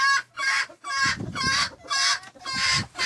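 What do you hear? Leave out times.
Chicken squawking loudly.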